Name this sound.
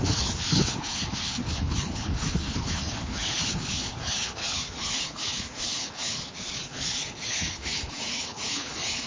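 deck brush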